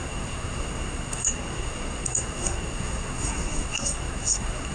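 Computer mouse clicks, a handful of short sharp clicks a second or so apart, over faint room tone.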